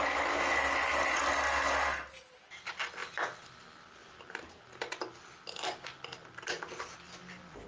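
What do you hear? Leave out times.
Bench drill press running steadily as its bit bores through a chestnut-wood handle scale clamped to a cleaver's tang.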